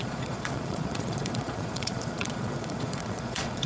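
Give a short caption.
Wood fire crackling in an open fireplace: a steady low rush of burning logs with sharp, irregular pops and snaps.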